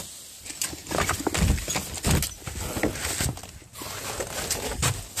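Footsteps on a thin layer of snow at a walking pace, with wind and handling noise on the microphone.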